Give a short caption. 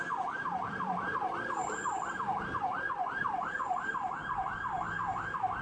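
Ambulance siren heard from inside the cab.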